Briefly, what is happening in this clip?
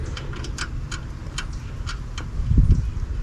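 Small clicks and light metallic rattles of hands working on a gas pack's gas valve, fitting the wire connectors and small parts.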